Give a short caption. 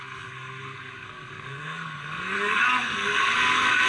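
Snowmobile engine running steadily.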